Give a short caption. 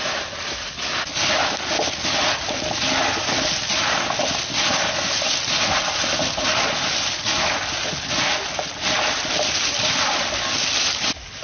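Plastic-gloved hands tossing and mixing strips of watermelon rind in a large stainless steel bowl.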